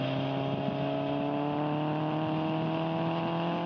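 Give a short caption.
Caterham R300's four-cylinder engine pulling hard through the gears, heard from the cockpit.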